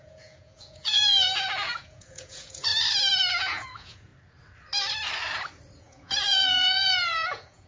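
A tabby-and-white kitten meowing four times: high, drawn-out meows of about a second each, with wavering pitch. The owner takes them for the kitten scolding at being disturbed.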